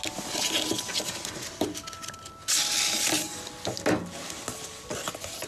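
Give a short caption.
A paper envelope is slit open with a craft knife, its flap pulled open and a greeting card slid out: scratchy paper scraping, rustling and light taps.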